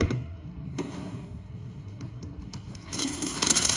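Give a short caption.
Steam wand of a De'Longhi Dedica EC685 espresso machine purging, a loud steady hiss of steam jetting into a stainless milk pitcher.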